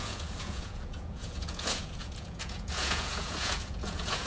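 Green plastic packing bag and cardboard shipping box rustling and crinkling in irregular bursts as they are rummaged through.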